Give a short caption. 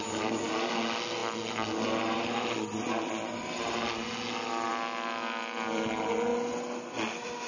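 JR Forza 450 radio-controlled helicopter flying, its rotor and motor whine rising and falling in pitch as it manoeuvres.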